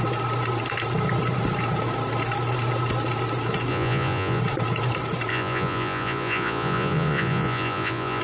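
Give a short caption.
Underwater ambience picked up by a diver's camera: a steady low hum with a few faint, constant whining tones above it, and scattered sharp clicks throughout.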